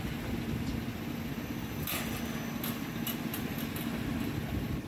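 Spinning pendulum amusement ride running: a steady low rumble with a held hum, and a few sharp clicks about two and three seconds in.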